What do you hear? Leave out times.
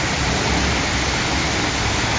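Artificial waterfall, water pouring steadily over a rock ledge into a pool below.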